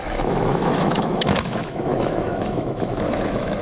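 Skateboard wheels rolling over rough concrete, with a few sharp clacks of the board around one to one and a half seconds in.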